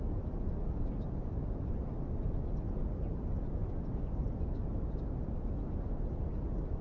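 A steady, deep rumbling noise with no breaks or pitch, the masking noise bed of a subliminal track.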